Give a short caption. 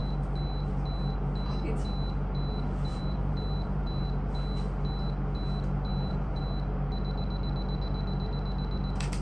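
Camera self-timer counting down.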